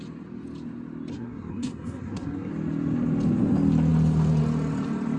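A motor vehicle passing on the street, its engine hum swelling to a peak about three and a half seconds in and then fading. Footsteps on the pavement tap about twice a second.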